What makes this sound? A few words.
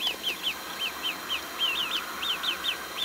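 bird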